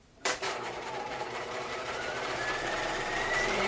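Bernina domestic sewing machine starting with a click about half a second in, then running steadily through denim, sewing a row of long 5 mm gathering stitches. Its motor whine rises slowly as it picks up speed.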